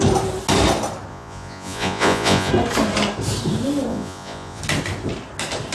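Clatter of a plastic toy kitchen set being handled: one sharp knock about half a second in, then lighter clicks and knocks as toy dishes and play food are set on a tray.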